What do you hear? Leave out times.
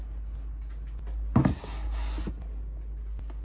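Paperback manga volumes being slid and knocked into place by hand on an IKEA Billy bookcase shelf: a string of sharp taps and knocks with short scraping slides between them, over a faint low hum.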